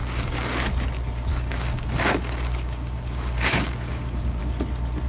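Clear plastic bag crinkling as an animal shifts on it: a few short rustles, the loudest and sharpest about three seconds in.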